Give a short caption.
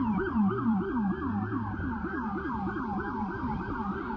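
Police car siren switching between modes: a slow rising-and-falling wail.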